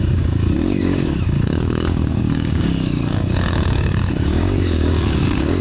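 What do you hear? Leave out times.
Off-road trail motorcycle engine running steadily under load, revs rising and falling, with clattering and scraping over rough ground.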